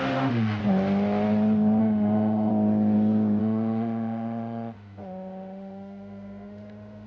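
Volkswagen Golf 16-valve rally car's four-cylinder engine held at high revs as the car passes, its pitch dropping about half a second in, then a steady note as it drives away. The level drops sharply about four and a half seconds in and the engine fades out.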